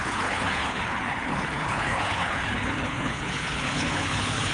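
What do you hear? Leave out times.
Street traffic: cars and a small truck driving past one after another close by, a steady wash of tyre and engine noise that swells gently as each vehicle goes by.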